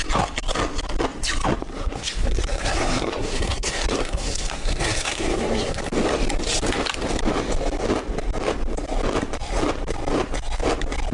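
Close-up crunching of compressed shaved ice being bitten and chewed, a dense run of crackling crunches with no pauses.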